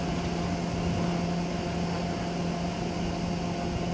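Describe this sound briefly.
Doppelmayr surface lift's bullwheel station running.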